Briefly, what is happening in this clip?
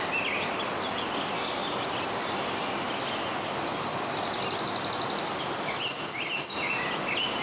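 Several songbirds singing in a morning chorus.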